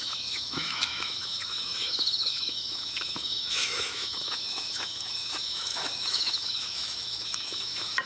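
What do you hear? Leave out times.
A steady chorus of night insects chirping in a pulsing rhythm, with close-up chewing of kimchi and pork and light clicks of chopsticks on dishes.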